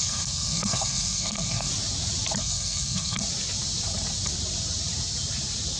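Steady high-pitched insect drone from the forest, with a handful of sharp clicks and crackles in the first few seconds from dry fallen leaves being handled by a foraging macaque.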